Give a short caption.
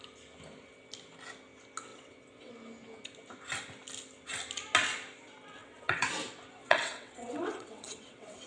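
Tableware clinking during a meal: spoons and fingers tapping and scraping on china plates and bowls in scattered clicks.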